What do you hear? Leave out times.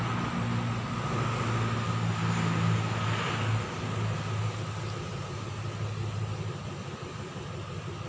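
Diesel locomotive, an Alsthom unit re-engined with an MTU diesel, idling with the train standing at the platform.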